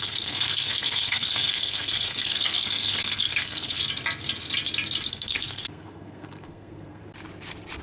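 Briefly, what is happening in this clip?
Breaded ham-and-cheese cutlets deep-frying in hot oil.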